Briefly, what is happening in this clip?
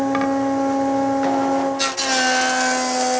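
Jointer/planer combination machine running in planer mode with a steady motor and cutter-head whine.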